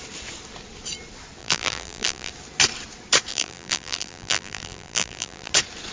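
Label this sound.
knocking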